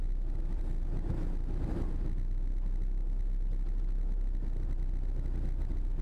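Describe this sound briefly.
Engine and drivetrain of a Toyota 4x4 crawling along a snowy forest track, heard from inside the cab as a steady low drone.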